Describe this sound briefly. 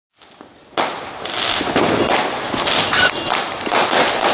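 Fireworks going off.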